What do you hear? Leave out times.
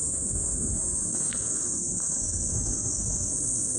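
Dense, steady, high-pitched chorus of summer insects shrilling without a break.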